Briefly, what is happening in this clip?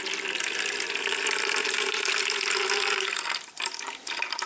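Water running into a container as it is measured out for a refractory cement mix.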